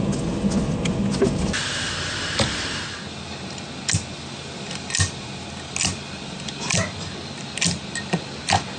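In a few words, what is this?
slime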